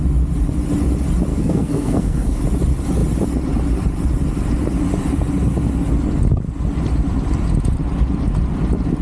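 Wind buffeting a bike-mounted camera's microphone at racing speed: a loud, steady low rumble that dips briefly about six and a half seconds in.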